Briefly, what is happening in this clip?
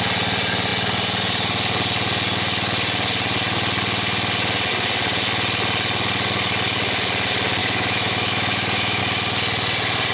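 Engine-driven core drill running steadily under load as its water-fed bit cuts an 8-inch hole in concrete.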